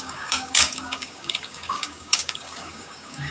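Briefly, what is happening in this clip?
Irregular sharp clinks and taps as a hand pats a soft mixture down into a steel strainer. The glass bangles on the wrist knock against each other and against the steel rim.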